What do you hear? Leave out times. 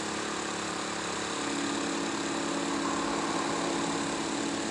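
Steady engine and machinery drone.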